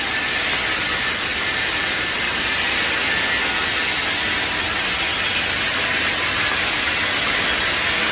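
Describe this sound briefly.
Takamaz X-15 CNC lathe running: a steady machine hum with hiss.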